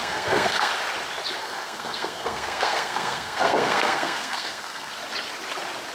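Water splashing and sloshing in irregular surges as a polar bear presses a floating blue plastic drum down into the pool and rolls it about.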